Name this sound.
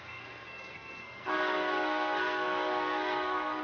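train horn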